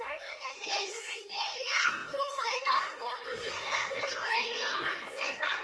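Young children's high-pitched voices chattering and calling out as they play, with no clear words.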